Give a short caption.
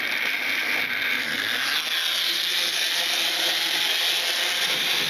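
Electric model train running on the track and passing close by, a steady whirring rattle of its motor and wheels on the rails.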